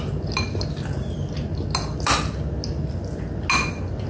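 Metal spoon clinking and scraping against a glass bowl as it digs into pot pie: four short clinks, the loudest about two seconds in.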